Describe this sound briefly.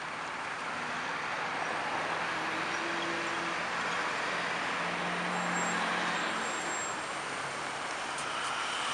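Road traffic at a city intersection: cars and trucks driving past.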